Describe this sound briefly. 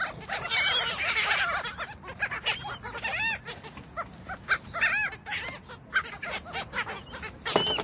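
A flock of laughing gulls calling, many overlapping calls at once.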